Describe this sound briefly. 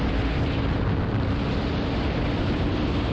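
Heavy wind noise buffeting the microphone over a Kawasaki Ninja sportbike's engine running at speed.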